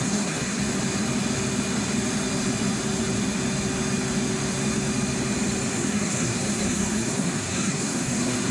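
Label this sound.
aircraft engine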